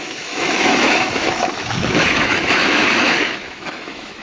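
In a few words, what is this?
snow scraping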